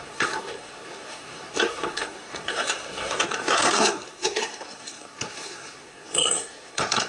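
Screwdriver undoing the small screws that hold a metal band on a circuit board: irregular clicks and scrapes of the blade and screws, louder about three and a half seconds in. A quick run of sharp metallic clicks comes near the end.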